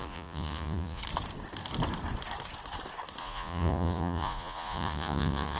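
Footsteps crunching on gravel as the wearer moves, with the light rattle of carried gear and low gusts of wind on the microphone. A single sharp click stands out about a second in.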